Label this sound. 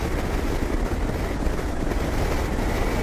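motorcycle horn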